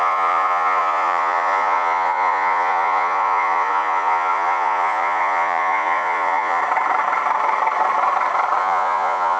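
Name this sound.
model train sound chip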